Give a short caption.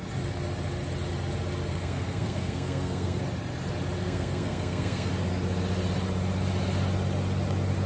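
Coach's engine running hard at highway speed, heard from inside the cab, a steady low drone with road noise.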